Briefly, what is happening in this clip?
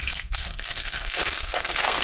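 Plastic-foil trading-card pack wrappers crinkling and crackling in several short bursts as packs are torn open and handled.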